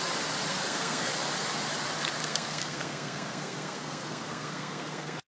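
Street traffic noise on a phone's microphone: a steady hiss with a low hum, which cuts off suddenly near the end.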